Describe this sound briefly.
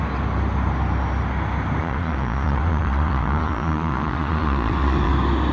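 Lockheed C-130R's Allison T56 turboprop engines running steadily as it taxis with its No.1 engine shut down: a loud, even drone with a deep hum.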